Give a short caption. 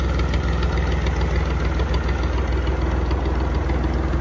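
Massey Ferguson backhoe loader's engine running as the machine is driven.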